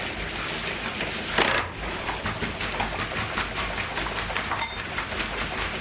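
Cordless impact driver hammering rapidly as it undoes the end-cap bolts of a steel pressure chamber, with water gushing and splashing out of the loosening flange onto the floor. There is a louder surge about one and a half seconds in.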